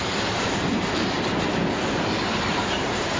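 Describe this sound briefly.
Loaded grain hopper wagons rolling steadily past close by, a continuous heavy rumble of wheels on rail with scattered clicks as the wheels cross rail joints.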